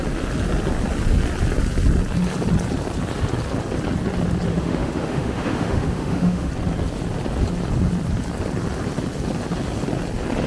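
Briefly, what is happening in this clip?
Heavy rain pouring down, falling on an umbrella held overhead, with wind buffeting the microphone.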